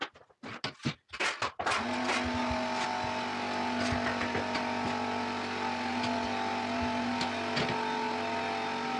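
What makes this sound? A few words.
knocks and motor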